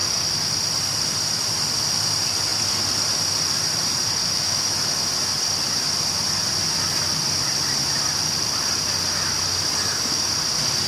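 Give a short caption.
Outdoor insect chorus: a continuous high-pitched trill that holds steady throughout, over a low steady hum.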